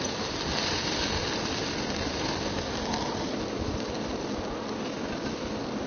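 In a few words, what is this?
sizzling food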